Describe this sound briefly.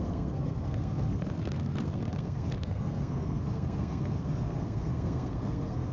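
Inside a moving car: a steady low road and engine rumble with frequent small knocks and rattles.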